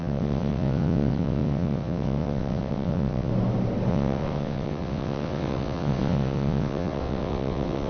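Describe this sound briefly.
Several outboard motors droning steadily as a boat runs through rough surf, with the hiss and crash of breaking water and wind buffeting the microphone.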